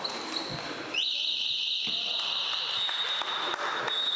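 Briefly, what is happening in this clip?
Futsal play echoing in an indoor sports hall: ball kicks and bounces, shoe squeaks and players' shouts.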